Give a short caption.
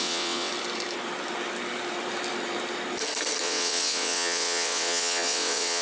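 Beaten egg sizzling in a hot, oiled rectangular tamagoyaki pan.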